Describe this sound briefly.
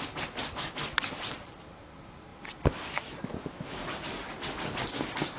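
A Basenji digging at a fabric blanket with its front paws.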